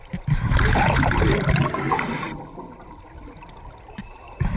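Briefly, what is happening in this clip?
Scuba regulator exhaust.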